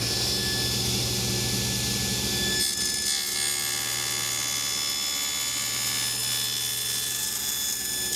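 Table saw running at speed with a steady hum and high whine while a small aluminum bar is fed through the blade on a sled. The sound drops away near the end.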